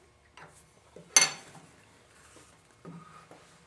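A single sharp metallic clink about one and a half seconds in, with a brief high ring: a steel plane blade set down on a cast-iron table saw top. Faint knocks of wooden parts being handled come before and after it.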